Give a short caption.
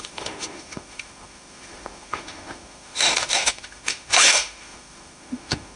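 Scattered clicks and short rattles of a cordless drill's chuck and drill bits being handled while the bit is changed.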